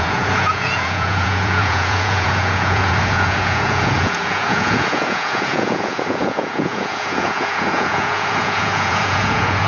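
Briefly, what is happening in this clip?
Diesel engine of heavy earthmoving equipment running, with a steady low drone under a dense rumble.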